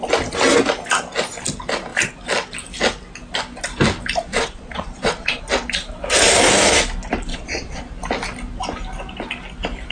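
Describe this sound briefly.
Close-up eating sounds of noodles in broth.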